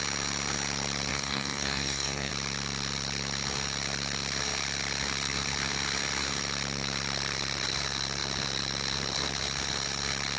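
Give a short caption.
Electric Align T-Rex 500 RC helicopter in flight, heard from its onboard camera. A steady high whine from the motor and drivetrain runs over the low beat of the rotors, holding constant as it descends under power.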